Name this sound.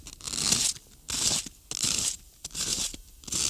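footsteps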